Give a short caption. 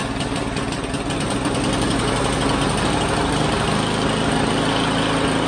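Primer bulb pushed several times.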